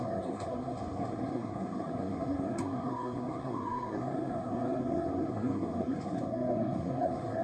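Port bulk-handling grab crane's hoist and winch machinery running: a steady mechanical hum with several held tones that dip and rise slightly in pitch as the grab is worked, with a few brief clicks.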